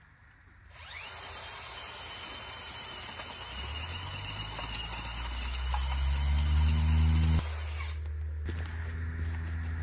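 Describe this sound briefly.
Cordless drill driving a Power Planter auger into watered soil to bore planting holes, running with a high motor whine.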